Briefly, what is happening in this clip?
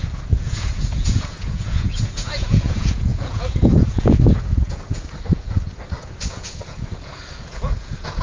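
Horses' hooves thudding on a sand arena as ridden horses canter past.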